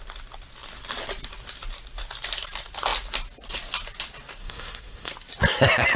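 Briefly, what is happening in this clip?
Plastic wrapper of a 2022 Topps Stadium Club baseball card pack crinkling faintly and irregularly as it is torn open and the cards are pulled out.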